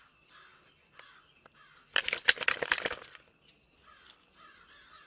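Crows cawing over and over, one short call about every half second. About two seconds in, a burst of rapid clattering knocks lasts about a second and is louder than the calls.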